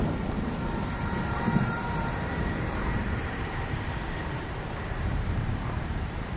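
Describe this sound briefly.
Street ambience in a heavy snowstorm.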